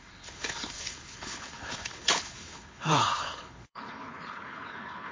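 A man's breathy sigh about three seconds in, over the rustle of him walking with a backpack. After a sudden cut, a steady faint hum of distant road traffic at a roundabout junction.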